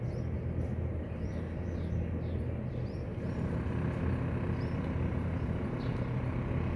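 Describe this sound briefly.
Outdoor ambience: a steady low mechanical hum, like distant traffic or a motor, with small birds chirping again and again over it.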